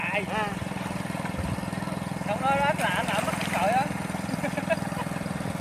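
A steady low motor drone runs underneath, with faint voices calling at a distance twice.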